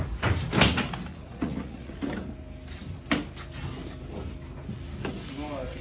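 Metal drywall T-square knocking against a drywall sheet as it is set against the sheet's edge. There are a few sharp knocks in the first second and one more about three seconds in.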